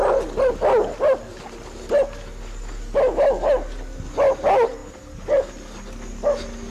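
A dog barking repeatedly, about a dozen short sharp barks coming in quick runs of two or three.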